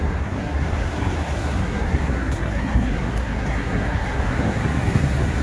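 Steady low rumbling background noise, with a faint low hum coming in about four and a half seconds in.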